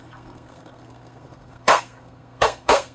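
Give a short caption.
A low steady hum.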